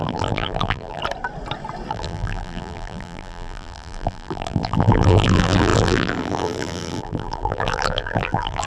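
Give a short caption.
Underwater sound of a scuba diver breathing through the regulator.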